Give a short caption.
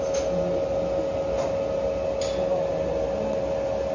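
Steady machine hum of a running wafer prober, a constant mid-pitched tone over an even whir.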